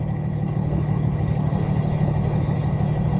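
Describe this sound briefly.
Rollback tow truck's engine idling steadily.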